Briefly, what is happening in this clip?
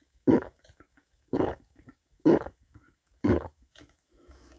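A person gulping down iced lemon-lime soda (Narangd Cider Zero).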